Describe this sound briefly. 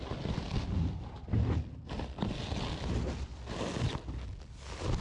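Plastic stretch wrap crinkling and rustling as it is pulled and peeled off a pallet of bagged mulch, in uneven loud crackles.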